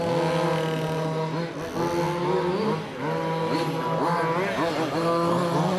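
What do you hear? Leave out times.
Small two-stroke engines of radio-controlled off-road cars racing. More than one engine can be heard at once.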